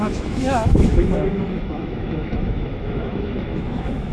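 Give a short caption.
Pedestrian-street ambience with wind rumbling on the microphone and passersby talking now and then.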